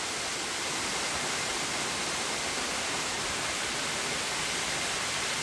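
Steady rush of a waterfall running full, heard close at its base.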